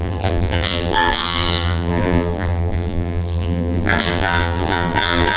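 Steel spoon clinking and scraping against a small steel katori bowl while food is spooned out: a few separate clinks about half a second in, then a quicker run of clinks with a faint metallic ring near the end.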